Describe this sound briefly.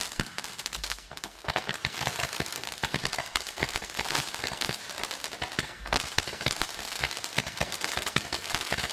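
Fireworks being fired in quick succession: a dense, unbroken run of sharp pops, bangs and crackling.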